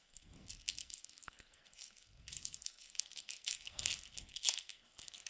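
A trading-card booster pack's plastic wrapper crinkling and tearing open in the hands, in uneven rustling bursts that are loudest in the second half.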